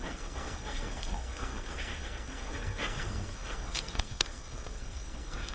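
Dog panting, with a couple of sharp clicks about four seconds in.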